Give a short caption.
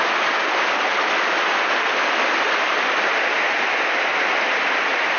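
A river rushing over shallow, boulder-strewn riffles: a steady, even rush of moving water.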